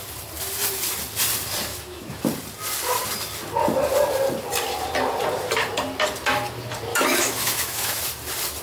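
Thin plastic carry bags rustling, and a steel spoon clinking and scraping against steel pots and trays as food is packed. The loudest clatter comes about seven seconds in.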